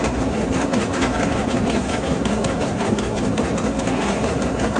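Sugar being scooped and poured into a small plastic measuring cup: a busy run of small irregular clicks and rustles over a faint steady low hum.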